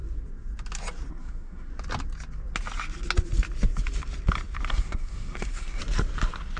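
Irregular clicks, knocks and rustling of hands working with parts, likely plastic trim and wiring, over a steady low hum.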